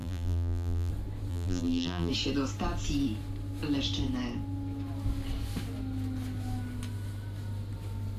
Train station, Leszczyny, Poland - (57) Arriving to Leszczyny by train
Arriving to Leszczyny by train.
binaural recording with Soundman OKM + Sony D100
sound posted by Katarzyna Trzeciak